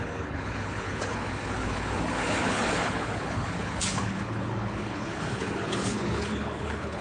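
Street traffic noise: a steady hum of vehicle engines and road noise, with one sharp click about three and a half seconds in.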